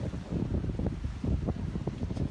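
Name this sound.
wind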